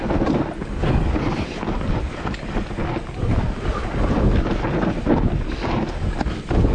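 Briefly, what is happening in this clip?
Mountain bike descending a dirt forest singletrack: continuous tyre and trail noise with the bike rattling over the rough ground, and wind buffeting the camera microphone.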